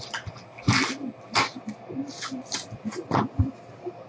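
Hands handling trading cards and card boxes on a table: a series of soft swishes and scrapes with a few light taps.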